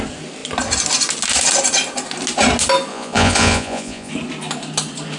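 Kitchen utensils clinking and knocking against dishes and a pan in a quick irregular run of clatters. The loudest knocks come about three and a half seconds in.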